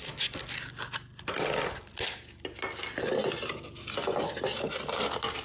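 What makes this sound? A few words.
styrofoam cutting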